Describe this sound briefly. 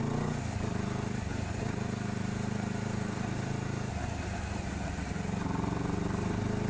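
Honda CBR250RR motorcycle engine.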